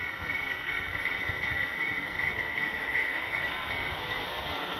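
Model passenger trains rolling past on the layout's track: a steady whir of wheels and locomotive motors with a constant high hum.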